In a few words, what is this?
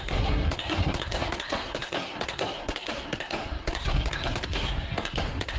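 rifle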